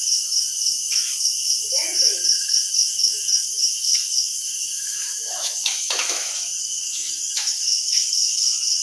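Crickets chirping in a steady, high-pitched chorus that pulses about four to five times a second.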